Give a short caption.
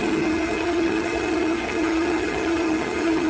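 Electric mixer running steadily at high speed, whisking eggs and sugar to beat air into a sponge-cake batter.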